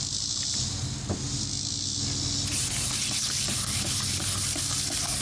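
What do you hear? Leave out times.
A few squirts of water from a spray bottle onto a headlight lens.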